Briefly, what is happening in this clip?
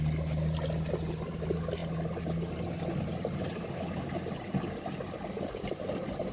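Water pouring and trickling steadily.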